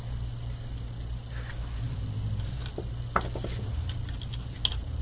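A steady low hum, with a few light clicks and taps about three to five seconds in as small painted wooden craft pieces are handled and set down on the paper-covered table.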